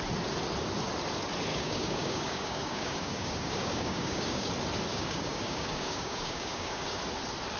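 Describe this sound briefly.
Small sea waves breaking and washing up a sand and pebble beach: a steady surf hiss that rises and falls gently.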